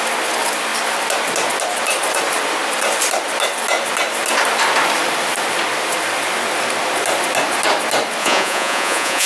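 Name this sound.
mallet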